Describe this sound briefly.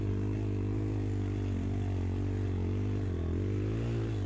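250 cc enduro motorcycle engine running under way, its revs rising and falling again and again with the throttle. It is held in first gear because the gear-shift lever is broken.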